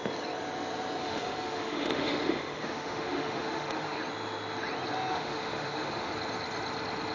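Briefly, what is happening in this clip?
Mendel Max 2.0 3D printer running mid-print: a low, steady whirring hum from its fans and stepper motors.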